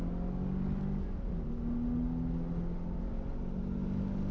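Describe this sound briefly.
Turbocharged 2005 Nissan 350Z's V6 heard from inside its gutted race cabin under hard track driving, the revs repeatedly climbing and dropping through gear changes.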